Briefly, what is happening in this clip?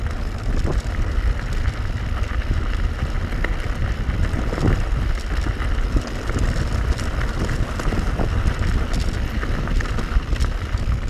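Mountain bike riding down a rocky trail: scattered clicks and rattles over the stones.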